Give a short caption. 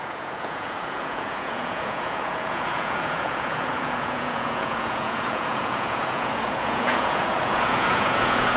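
Road traffic passing.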